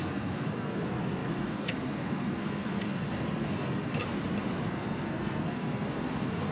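Steady rushing background noise of a commercial kitchen, with a few faint light clicks as the meringue-topped dessert is handled.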